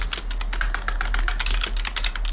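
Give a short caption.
Fast typing on a computer keyboard.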